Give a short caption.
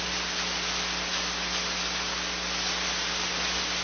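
Steady hiss with a low electrical hum, the recording's own background noise. A few faint high ticks sit in it, with no clear sound of the screw work.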